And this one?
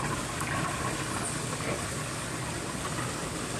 Sound effects > Animals
Water Birds - Aviary Ambience; Stream, Lesser Flamingos, Waldrapp Ibis Wing Flaps
Recorded with an LG Stylus 2022 at Chehaw Animal Park on January 13. I recorded red-ruffed lemurs the same day. Waldrapp ibis wing flapping at 0:22 timestamp.
aviary, bird, birds, flamingo, flap, ibis, lesser-flamingo, northern-bald-ibis, stream, wing, zoo